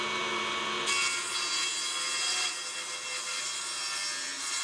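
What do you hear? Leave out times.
Electric power tool working wood and epoxy resin.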